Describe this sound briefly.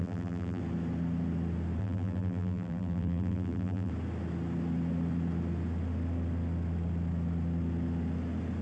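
Propeller aircraft in flight, heard from inside the cabin.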